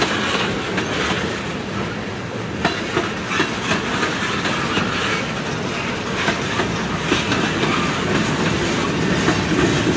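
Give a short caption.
A freight train's cars rolling past, their steel wheels clicking and clattering over the rail joints in a steady, loud run of clicks.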